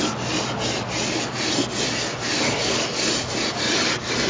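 Moist sponge rubbed back and forth over fresh, sandy mortar on stone, smoothing it out: a gritty scrubbing in even strokes, about three a second.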